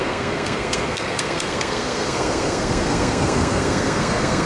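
Steady wind noise on the microphone over the wash of surf, with a short run of faint high ticks about a second in and one more near the end.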